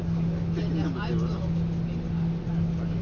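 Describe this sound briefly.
Steady drone inside a parked Airbus A340-300's cabin: one low, even hum that doesn't change, with faint passenger talk in the background.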